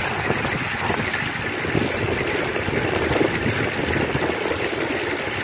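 Road bicycle rolling over a wet road in the rain, a steady watery rushing of tyres on wet tarmac.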